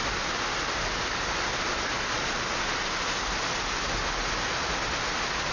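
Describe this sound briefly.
Steady rushing noise inside a moving passenger train car, the wheel-and-rail running sound mixed with ventilation hiss, with deeper rumbles swelling now and then.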